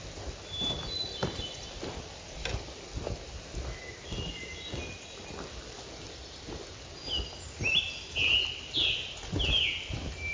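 Footsteps on a forest dirt trail at a walking pace, about one a second, with songbirds chirping throughout. The loudest sound is a bird's run of falling whistled notes between about seven and a half and nine and a half seconds in.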